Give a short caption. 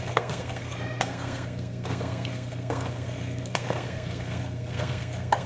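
A metal spoon stirring roasting peanuts in a rice cooker pot: a continuous rattling rustle of nuts.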